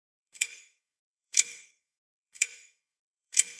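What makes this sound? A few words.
clock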